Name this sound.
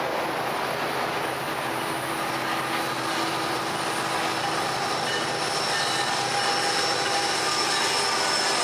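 freight train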